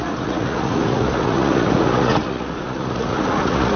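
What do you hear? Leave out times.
Small open-air ride train running steadily, its drive humming evenly under a continuous running noise, with a few short clicks and knocks along the way.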